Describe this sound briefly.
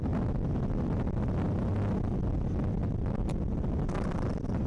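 Steady, very loud wind buffeting on the microphone of a motorcycle-mounted camera while riding, with the motorcycle's running and road noise underneath.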